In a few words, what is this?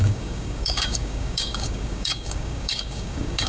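magnet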